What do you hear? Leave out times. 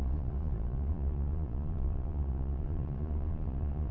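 Steady low road noise of a car cruising on a two-lane highway, with tyre rumble and engine drone heard from inside the cabin.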